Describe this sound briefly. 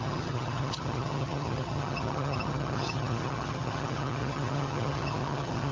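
Steady road and engine noise inside a car cruising on an expressway, with a low, even hum and a few faint clicks.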